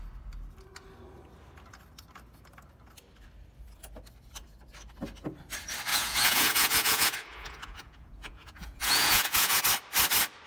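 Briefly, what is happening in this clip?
A wrench tightening the bolts of an engine mount: scattered clicks and metal knocks.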